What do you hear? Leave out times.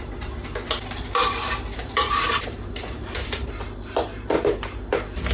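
Plastic parts of a small electric food chopper clicking as they are fitted together.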